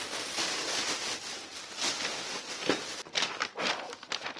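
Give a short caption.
Thin plastic and paper crinkling and rustling as they are handled.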